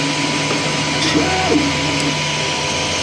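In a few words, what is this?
machine hum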